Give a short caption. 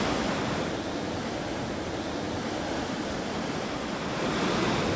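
Artificial surf wave breaking in a wave pool: a steady rush of churning white water.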